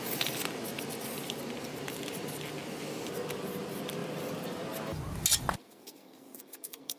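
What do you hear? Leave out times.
Irregular small sharp clicks and snips from close-up handwork.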